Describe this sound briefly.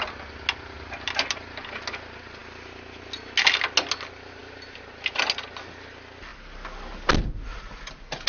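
Metal clanks and rattles of a trailer coupler and safety chains being handled at a mini truck's 2-inch receiver hitch, over the steady hum of the Daihatsu Hijet's 660cc engine idling.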